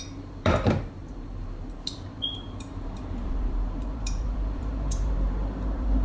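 Kitchen handling sounds: a sharp clink about half a second in, then a few scattered small ticks and clicks. A low rumble comes in about halfway.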